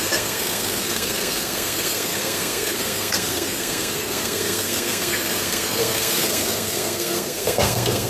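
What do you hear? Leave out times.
Sauce and ingredients sizzling in hot oil in a steel wok over a gas flame. The sizzle starts suddenly as the sauce hits the oil and keeps up a steady loud hiss, with the metal ladle now and then clinking and scraping against the wok.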